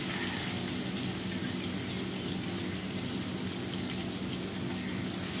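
Fish pieces frying in hot oil in a kadai: a steady sizzle.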